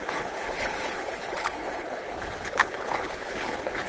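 Shallow stream water running through a drop-riffle sluice while gravel is fed into it from a plastic bucket, with a few sharp clicks of stones, the loudest near three seconds in.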